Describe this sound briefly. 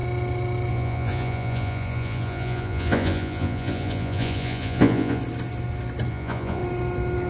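Hydraulic power unit of an EMC 905 electric motor splitter running with a steady hum, its pump whining in spells as the press works.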